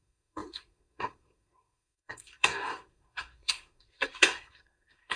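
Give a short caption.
Chopsticks clicking and scraping against an electric grill plate while breaking up and picking at crispy scrambled egg.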